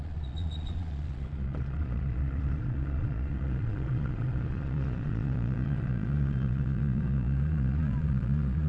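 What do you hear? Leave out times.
Small motorcycle engine running as it is ridden.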